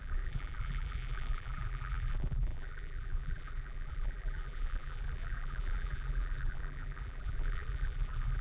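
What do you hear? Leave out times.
Inline skate wheels rolling over a paved promenade, with wind buffeting the action camera's microphone: a steady low rumble with scattered knocks and a constant hiss above it.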